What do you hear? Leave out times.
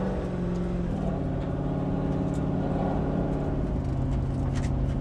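Turbocharged 5.3-litre LS V8 of a 1968 Pontiac GTO running under way, heard from inside the cabin.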